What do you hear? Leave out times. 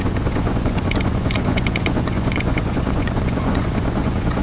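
Underwater ambient noise picked up by a GoPro submerged on a riverbed: a steady low rumble and hiss.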